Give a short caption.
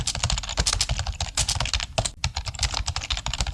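Rapid, irregular clicking and crackling, like fast typing on a keyboard.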